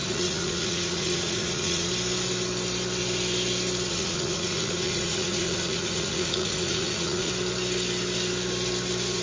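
Steady, even hiss with a constant low electrical hum underneath: background room noise with no distinct events.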